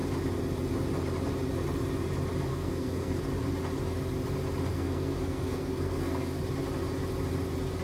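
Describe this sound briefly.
Combine harvester running steadily while cutting wheat, heard from inside the cab: a constant engine and machinery drone with a low hum.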